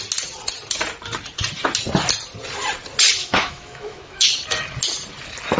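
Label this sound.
cable cutter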